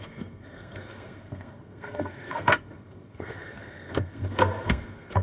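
Hard plastic e-bike battery case and cell pack being handled on a workbench: quiet rubbing, then a handful of sharp plastic clicks and knocks in the second half, the loudest a little past halfway.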